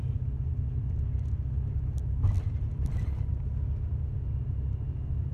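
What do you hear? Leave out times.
Route bus heard from inside the cabin while driving: a steady low engine and road rumble.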